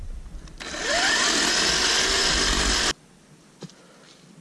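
Black+Decker cordless electric chainsaw spinning up about a second in with a rising whine and cutting a fallen log for about two seconds, then cutting off suddenly.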